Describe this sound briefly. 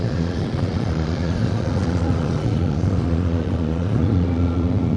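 Steady low engine hum with road traffic noise, running evenly without letup.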